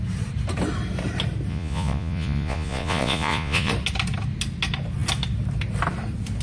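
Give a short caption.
Hand ratchets on two E12 Torx sockets turning the crankshaft bolts, with scattered metallic clicks and clanks of the tools over a steady low hum. The crank is being rotated by hand to roll the AC compressor's stretch belt onto the pulley with an installer tool.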